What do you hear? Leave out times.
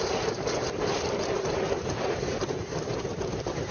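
Motorcycle running at a steady cruising speed with road noise, and wind rushing over the microphone.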